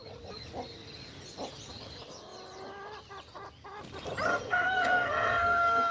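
Small birds chirping, then a rooster crows: one long, loud crow starting about halfway through and held almost to the end.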